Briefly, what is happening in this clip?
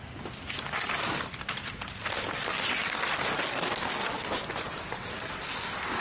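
Masking tape and masking paper being peeled off a car's side window.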